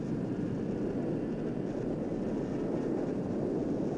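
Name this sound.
motorcycle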